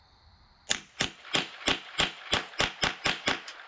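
AR-style semi-automatic rifle fired rapidly: about a dozen sharp shots, roughly four a second, starting about a second in.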